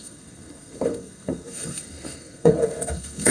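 Hand tools and a nylon recoil-starter rope being handled on a workbench: a few faint light clicks, then a sharp snip near the end as cutters cut through the rope.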